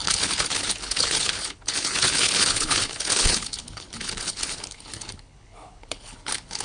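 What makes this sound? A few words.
plastic bag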